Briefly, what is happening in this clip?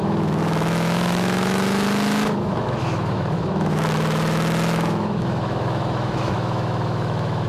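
Holden VY Commodore SS's 5.7-litre LS1 V8 driving on the road.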